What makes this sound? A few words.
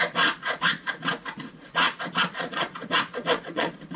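scratch stick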